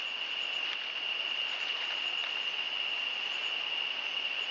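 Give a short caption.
Night insect chorus in rainforest: a steady, unbroken high-pitched trill from crickets or katydids over a haze of other insect noise, with a few faint clicks.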